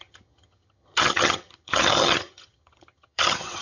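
A power tool on a socket breaking loose the connecting-rod cap bolts of a BMW M54 engine: a few light clicks, then three short bursts of the tool running, about a second in, two seconds in and near the end.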